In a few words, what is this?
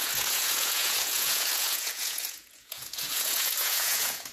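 paper wrapper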